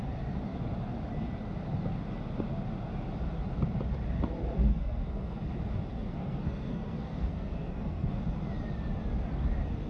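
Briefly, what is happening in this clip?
Steady low rumbling background noise, with no clear single source standing out.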